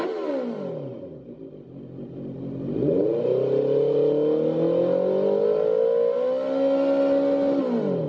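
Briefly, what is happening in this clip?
Honda CB650F's inline-four engine revved while standing, through a Lextek XP13C aftermarket silencer.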